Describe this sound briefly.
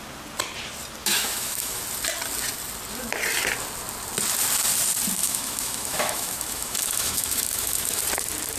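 Korean chive pancakes (buchimgae) frying and sizzling in oil on a large round griddle, with scattered clicks and scrapes of a metal spatula against the pan.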